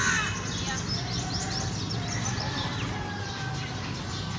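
Outdoor garden ambience: birds chirping over a steady low background hum.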